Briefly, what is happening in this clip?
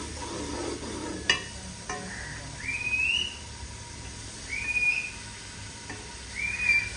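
A steel ladle stirring food sizzling in ghee in a steel pot over a wood fire.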